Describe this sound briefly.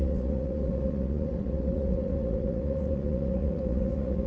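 Steady cabin noise aboard an Airbus A320neo on the ground: a low rumble with a constant whine running through it, from the engines at idle and the cabin air system.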